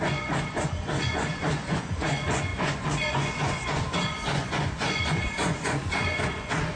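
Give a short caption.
Narrow-gauge steam train rolling.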